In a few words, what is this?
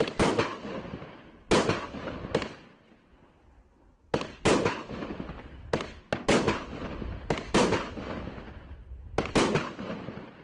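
firework cake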